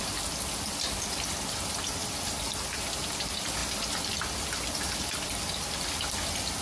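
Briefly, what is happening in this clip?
Shrimp balls deep-frying in hot oil: a steady sizzle with scattered small pops and crackles.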